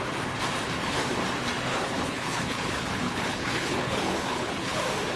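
Freight train of loaded covered hopper wagons rolling past at close range: a steady rumble of steel wheels on the rails, with the clatter of the wheels over rail joints.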